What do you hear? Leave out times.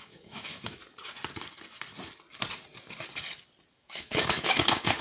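Scissors snipping through a paper envelope, with quiet paper rustling between the cuts.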